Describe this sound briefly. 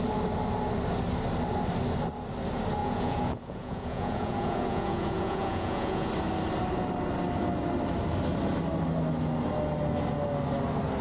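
Onboard a trolleybus, its electric traction drive whines over steady road and body noise.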